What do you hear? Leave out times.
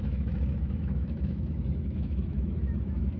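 A vehicle engine running steadily close by, a continuous low rumble.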